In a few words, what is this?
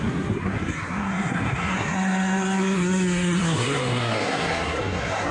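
rally car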